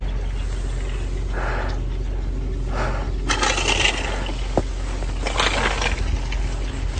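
Wind buffeting the phone's microphone as a steady low rumble that starts abruptly just after the beginning, with several irregular crunching scrapes in snow on top.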